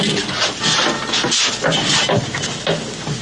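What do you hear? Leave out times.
Irregular clinks, clicks and knocks of objects being handled.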